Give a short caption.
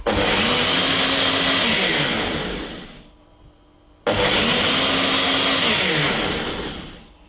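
Nutri Ninja Auto-IQ 1000-watt personal blender running its one-minute auto program, blending a fruit shake.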